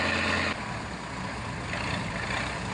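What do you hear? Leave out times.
Unimog trial truck's diesel engine working hard through rough off-road sections, rising and falling in revs, with repeated knocks and clunks from the truck over the ruts. In the latter part the engine holds a steady note.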